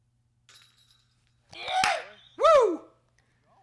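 A putted disc hitting the metal chains of a disc golf basket with a short sharp clink about two seconds in, going in for a birdie. A loud cheering shout follows right after.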